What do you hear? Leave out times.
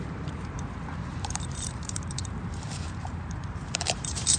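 Metal leash snap and collar ring jingling in irregular bursts of clinks as a dog digs and noses in dry grass and leaves, with rustling of the grass.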